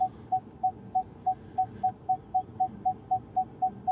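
Ford F-150 Lightning's rear parking sensor beeping a single mid-pitched tone about three to four times a second, heard inside the cab. The beeps come slightly faster as the truck closes on the trailer's coupler while backing up.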